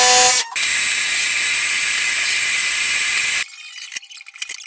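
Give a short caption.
Power tools at work in turn: a jigsaw cutting briefly with its motor pitch stepping.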